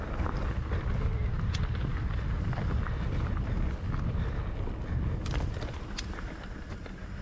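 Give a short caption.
Wind buffeting the microphone of a mountain bike's camera during a fast descent, with the bike clattering and rattling over rough trail, and a few short wavering squeals.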